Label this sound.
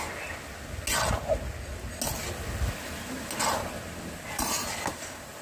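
spatula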